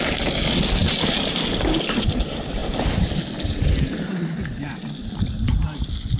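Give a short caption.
Gusty wind buffeting the camera microphone, an uneven low rumble.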